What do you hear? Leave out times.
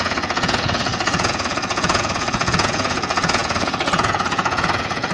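Mahindra 575 DI tractor's diesel engine running steadily.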